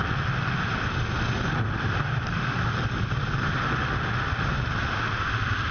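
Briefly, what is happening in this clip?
Loud, steady freefall wind rushing over a helmet-mounted camera's microphone during a skydive.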